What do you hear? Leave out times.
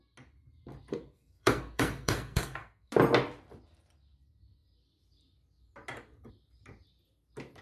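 Hammer blows on metal at a bench vise, knocking a steel pin out of a washing machine gear coupling piece.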